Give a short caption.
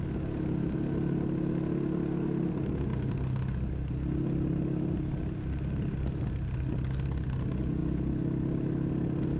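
ATV engine running loud and steady while riding, its pitch shifting up and down several times.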